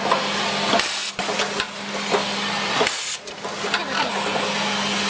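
Automatic copper pipe assembly machine running: a steady hiss over a constant low hum, with a few light clicks, dipping briefly twice.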